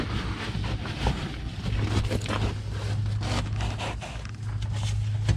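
Old, rotted carpet padding and underlay being handled and pulled back off a car's floor pan: rough, repeated rustling and scraping, over a steady low hum.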